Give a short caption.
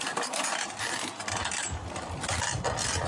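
Bicycle rolling along a trail: irregular clicks and rattles.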